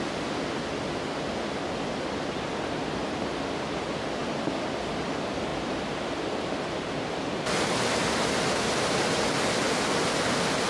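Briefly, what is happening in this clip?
Rushing water of the Liffey River at Liffey Falls, pouring over boulders and stepped rock ledges in a steady, even rush.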